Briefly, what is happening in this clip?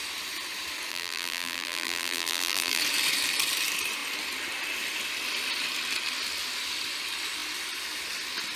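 Several battery-powered Plarail toy trains running on plastic track: a steady, high-pitched whir of small gear motors.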